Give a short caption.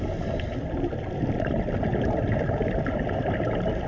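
Underwater sound picked up through a camera housing: a steady muffled rushing.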